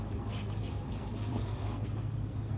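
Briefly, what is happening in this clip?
A vehicle engine idling with a steady low hum, with faint voices in the background.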